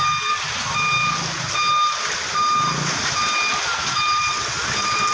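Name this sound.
reversing alarm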